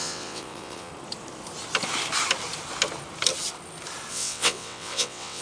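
Cabin noise of an early 1992 Toyota Aristo being driven while the steering wheel is turned quickly: steady road and engine noise. A few sharp clicks fall between about one and a half and five seconds in.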